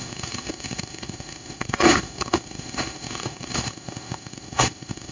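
Plastic cap of a contact-solution bottle being twisted and pried at, a cap that won't come off: faint scattered clicks, with a louder snap about one and a half seconds in and another sharp click near the end.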